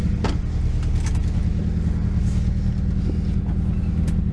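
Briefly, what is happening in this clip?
1992 Honda Prelude's H23A1 four-cylinder engine idling.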